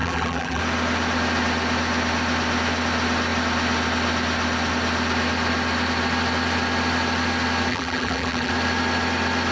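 Kubota B7100 tractor's three-cylinder diesel running steadily, turning a NorthStar PTO generator under load from battery chargers.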